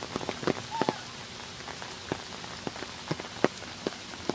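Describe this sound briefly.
Rain dripping and pattering in scattered, irregular ticks.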